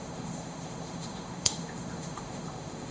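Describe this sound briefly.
Aquarium water bubbling and trickling from the tank's air bubbler and filter.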